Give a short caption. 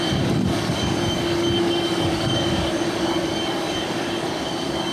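Boeing 747-400's four GE CF6 turbofans running at low taxi thrust.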